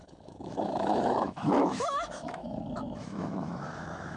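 Large dog, a Tibetan mastiff, growling low and rough. The growl swells loudest about one and a half seconds in, then holds on steadily.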